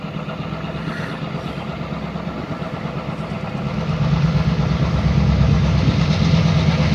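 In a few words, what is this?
locomotive horn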